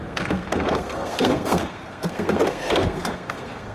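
Skateboards in a concrete bowl: wheels rolling with a string of sharp clacks and knocks from boards hitting the concrete and a wooden obstacle. People's voices call out in the background.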